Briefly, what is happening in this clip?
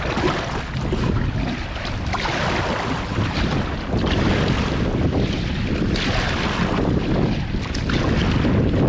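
Wind buffeting the microphone over open sea, with the splash and swish of a double-bladed kayak paddle dipping into the water stroke after stroke.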